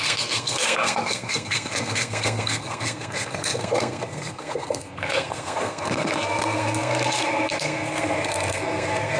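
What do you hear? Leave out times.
Hard plastic flush-valve parts clicking, scraping and knocking against a ceramic toilet cistern as they are fitted into its outlet hole, in irregular handling taps.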